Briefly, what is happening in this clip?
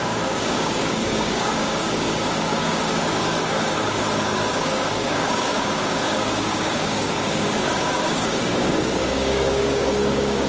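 Cabin noise of a Cessna 172 on its landing approach: the engine and propeller drone steadily over the rush of air.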